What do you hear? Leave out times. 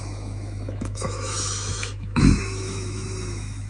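A man breathing hard and blowing air out through his mouth against the burn of Carolina Reaper chillies, in airy gusts.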